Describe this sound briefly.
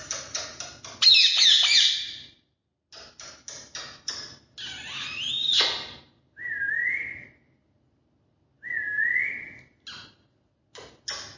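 Indian ringneck parakeet vocalizing in short bursts with pauses between.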